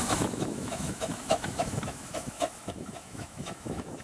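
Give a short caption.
15-inch gauge steam locomotive No. 2 'Northern Chief' moving slowly past close by, its wheels clicking over rail joints.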